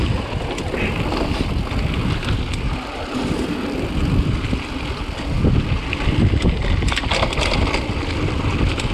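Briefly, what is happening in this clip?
Wind buffeting the microphone and mountain bike tyres rolling over a dirt and leaf-covered trail, with frequent short clicks and rattles from the bike over bumps.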